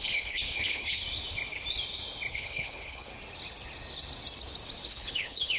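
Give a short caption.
Outdoor nature ambience: several small birds chirping and trilling throughout.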